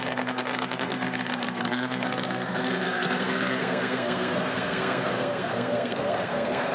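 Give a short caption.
Vintage two-stroke snowmobile engines running and revving as the sleds pull away, their pitch rising and falling throughout.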